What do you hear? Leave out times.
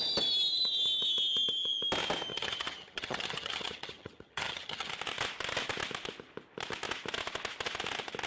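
Consumer firework barrage firing shot after shot with whistling tails.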